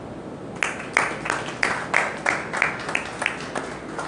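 Hand clapping: about ten single, evenly spaced claps at roughly three a second, starting about a second in.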